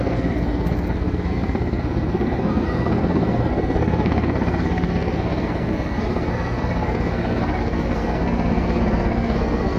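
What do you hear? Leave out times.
Military firefighting helicopter flying overhead, its rotor beating steadily and quickly, with a thin high turbine whine.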